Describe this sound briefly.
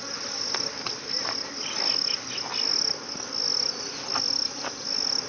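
Honeybees buzzing in large numbers around hive entrances.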